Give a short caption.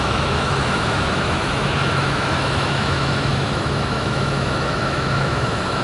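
KC-135 Stratotanker CFM56 turbofan engines running at taxi power: a steady rushing jet noise with a constant high whine.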